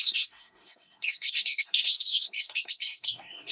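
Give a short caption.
Lovebirds chattering.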